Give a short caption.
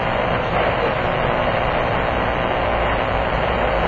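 Kenwood TS-480 HF transceiver receiving in AM mode, its speaker giving a steady, dense static noise across the band. This is powerline RFI interference.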